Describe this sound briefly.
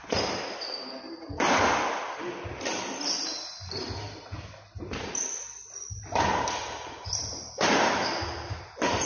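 Badminton rally.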